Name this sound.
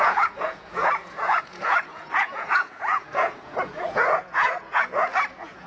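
sled dog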